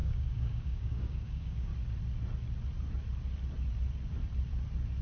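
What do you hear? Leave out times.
Steady low rumble of wind on the microphone.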